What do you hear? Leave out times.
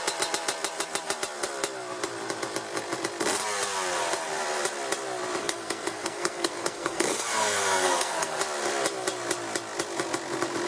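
Suzuki RM 250's single-cylinder two-stroke engine running cold through an FMF Fatty expansion chamber and Shorty silencer. Between blips it idles with a rapid crackle.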